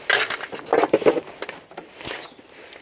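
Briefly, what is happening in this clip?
Fishing gear handled by hand as the rods are packed up.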